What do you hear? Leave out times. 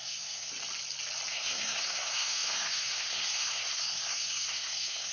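Fish pieces sizzling steadily as they shallow-fry in hot oil in a metal kadai.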